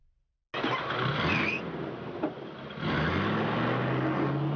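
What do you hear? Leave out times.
A single sharp hit.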